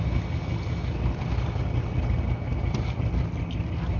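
Fishing boat's engine running with a steady low drone, with wind buffeting the microphone.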